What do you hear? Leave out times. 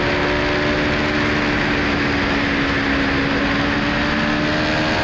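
Aprilia Tuono 1100's V4 engine pulling along at road speed.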